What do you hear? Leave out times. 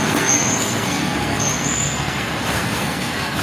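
Steady rumble of road traffic in the background.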